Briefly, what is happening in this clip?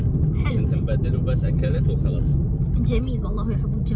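A car on the move: a steady low road rumble, with voices talking over it.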